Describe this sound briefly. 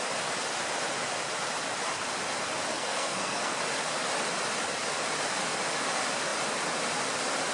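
River swollen by a flash flood, pouring and churning over a low weir step: a steady, loud rush of water.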